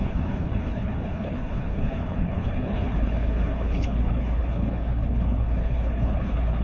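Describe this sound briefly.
Ram 3500 heavy-duty pickup truck driving by while towing a loaded trailer.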